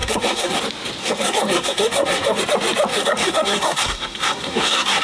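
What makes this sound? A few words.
hand saw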